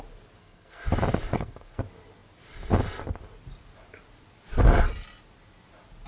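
Someone blowing out a candle: three puffs of breath, about a second and a half to two seconds apart, the last the loudest, with a short click between the first two.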